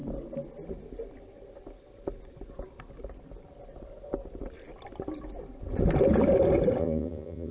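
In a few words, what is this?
scuba bubbles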